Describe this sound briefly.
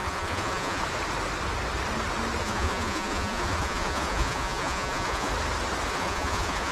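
Water rushing steadily over a low dam of logs and brush at the outflow of a swamp pond, an even, unbroken sound.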